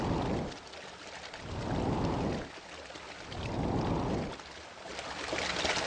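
Water washing in three slow swells about two seconds apart, like small waves lapping, then a brighter hissing splash near the end.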